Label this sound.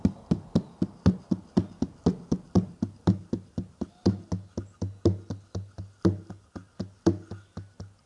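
drum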